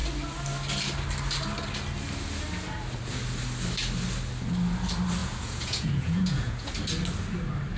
Adama Mickiewicza 1 street, Srem - secondhand shop
(binaural, please use headphones) recorded in a small shop with secondhand clothes. customers sliding plastic hangers with clothes, looking for a piece of clothing they like. small radio playing by the entrance, traffic noise from the street. (Roland r-07 + Luhd PM-01)